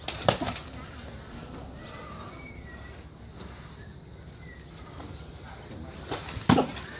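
Muay Thai sparring strikes landing, boxing gloves smacking against gloves and body: a quick cluster of two or three hits about half a second in, and another cluster around six and a half seconds in.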